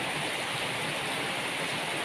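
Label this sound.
rain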